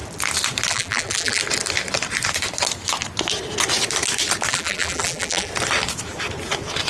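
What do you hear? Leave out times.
Foil wrapper of a Pokémon trading card booster pack crinkling and tearing as it is opened by hand: a quiet run of small crackles.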